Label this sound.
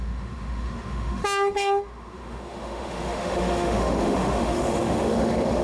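freight train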